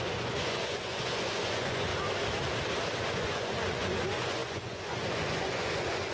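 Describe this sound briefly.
Wide waterfall cascading over rock terraces into a pool, a steady rushing of water, with wind buffeting the microphone in gusts.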